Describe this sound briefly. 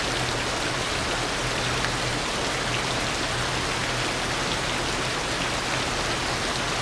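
Heavy rain falling steadily, an even, unbroken hiss of countless drops with no thunder.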